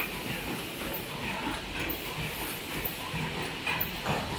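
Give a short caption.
Paper cup forming machine with a bottom direct-feeding mould, test running at about 68 cups a minute: a continuous busy clatter of rapid mechanical clicks and knocks, with hissing.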